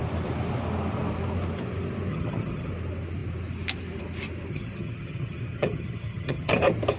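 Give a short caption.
A steady low machine hum throughout.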